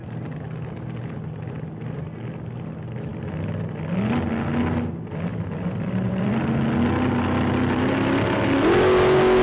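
A car engine accelerating and growing louder, its pitch stepping up about four seconds in, climbing slowly, then jumping higher again near the end.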